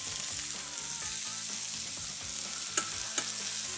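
Lamb shanks, onion and carrot sizzling steadily in a hot stainless steel sauté pan as tomato juice is poured in, with a couple of faint clicks about three seconds in.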